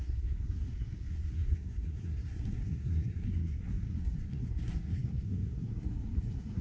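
Mountain bike rolling fast down a dirt and gravel trail: a steady low rumble of wind on the camera microphone and tyres on the dirt, with small rattles from the bike.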